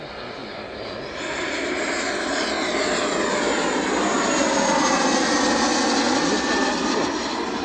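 Electric ducted fan of a Skymaster F-18 model jet, a Taiwan Tornado 120 mm fan unit, whining on a fly-by: it swells about one and a half seconds in, is loudest midway, and its pitch slides down as it passes before fading near the end.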